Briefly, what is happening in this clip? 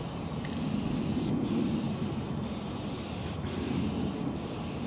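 Aerosol spray-paint can hissing in long continuous bursts, broken by brief pauses, while graffiti is sprayed onto a freight car, with a low rumble underneath.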